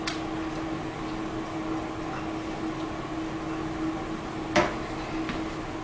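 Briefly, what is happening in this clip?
Metal handling on a drill press's pulley head as the belt is shifted for a slower speed.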